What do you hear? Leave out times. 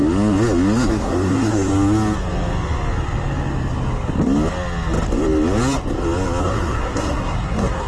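Dirt bike engine revving hard as it is ridden round a motocross track, its pitch rising and falling over and over as the throttle is opened and closed, heard from an onboard camera on the bike.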